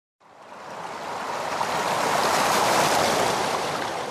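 A rushing, surf-like whoosh of noise starts about half a second in out of complete silence. It swells to its loudest around three seconds and then slowly fades.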